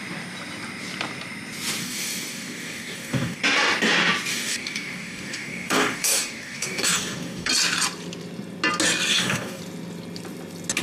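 Sauce sizzling in a pan on the stove while metal utensils clink and scrape against the pan and dishes. There are several sharp, loud clatters from about three and a half to ten and a half seconds in.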